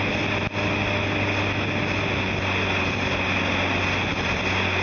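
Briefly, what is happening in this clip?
Wind buffeting the microphone over a motorboat engine running at a steady speed.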